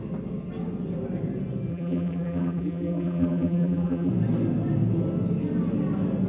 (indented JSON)
{
  "title": "UMC Glennmiller Ballroom - VSA Prepares for their Tet Show",
  "date": "2013-02-02 16:55:00",
  "description": "The Vietnamese Student Association of Boulder prepare for their annual Lunar New Year Show (Tet Show).",
  "latitude": "40.01",
  "longitude": "-105.27",
  "altitude": "1660",
  "timezone": "America/Denver"
}